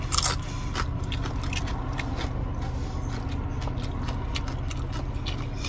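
Someone chewing and crunching food close to the microphone, with many small crisp clicks over a steady low hum.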